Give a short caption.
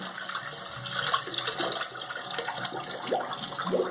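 Toilet flushing: water rushing and swirling down the ceramic bowl into the drain.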